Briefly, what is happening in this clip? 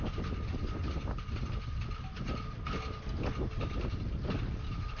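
Strong gusty wind rumbling on the microphone, with a thin steady whistle and scattered clicks and knocks.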